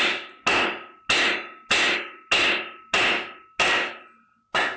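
Hammer blows on a wooden block resting on a steel washer, driving a cylinder liner down out of a WD615 diesel engine block. About eight evenly paced strikes, roughly one and a half a second, each leaving a brief ringing tone, with a slightly longer pause before the last.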